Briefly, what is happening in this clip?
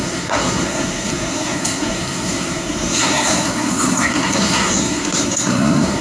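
Hand-tool work on car seats being reupholstered: scattered sharp clicks and knocks as pliers and seat parts are handled.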